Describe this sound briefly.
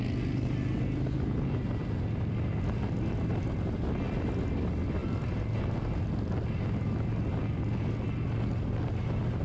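Motorcycle engine running steadily at cruising speed under heavy wind rush on the microphone, a continuous even drone.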